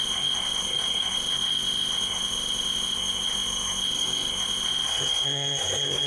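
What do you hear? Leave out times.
Steady high electrical whine in the Cessna 172's intercom audio, typical of alternator whine. Its pitch follows engine speed.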